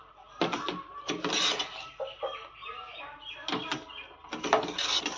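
A spoon scraping and knocking against a stainless steel kadai while thick mango kesari is stirred, in irregular strokes.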